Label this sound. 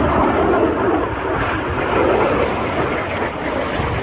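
jet aircraft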